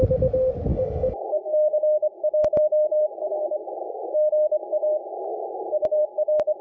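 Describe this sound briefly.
Morse code (CW) tone keyed in dots and dashes from a ham radio receiver, first over band hiss.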